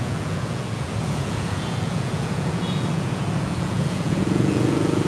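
Road traffic running steadily, with one vehicle passing louder about four seconds in.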